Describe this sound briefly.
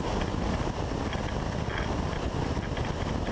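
Holden VY one-tonner ute engine running.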